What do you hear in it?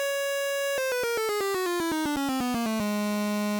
Sound effects > Other
gameOver HighPitch
High Pitch Game Over sound
computer, C64, game